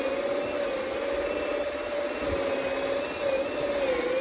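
Cordless drill running under load as it bores a hole through a house's vinyl siding and wall. Its motor pitch is steady but wavers slightly, sagging near the end.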